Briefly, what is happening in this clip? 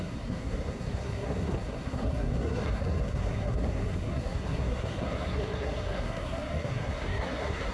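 Airbus A320neo jet engines on landing approach: a steady rumble with humming engine tones, growing loudest past the midpoint as the airliner draws nearest.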